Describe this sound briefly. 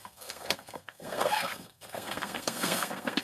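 Clear plastic packaging bag rustling and crinkling in irregular bursts.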